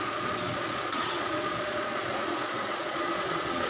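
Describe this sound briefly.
Electric drum-type drain-cleaning machine running steadily, its motor turning a spiral spring cable fed down a blocked bathroom floor drain. It gives an even whirring hum with a steady whine.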